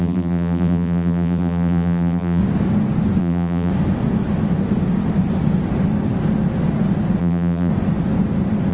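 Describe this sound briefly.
EDRO DynaWash three-pocket end-loader washer-extractor running, a steady low mechanical hum and rumble that holds even throughout.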